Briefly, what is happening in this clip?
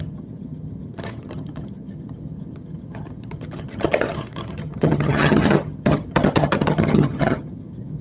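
Cardboard toy packaging and a thin clear plastic blister tray being handled: scraping, crinkling and clicking in irregular bursts with quieter pauses between them.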